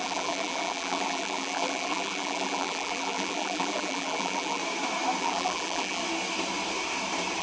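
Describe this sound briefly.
Sawmill machinery running with a steady, continuous whir.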